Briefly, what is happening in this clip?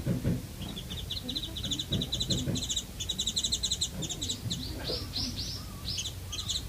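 Japanese white-eye calling.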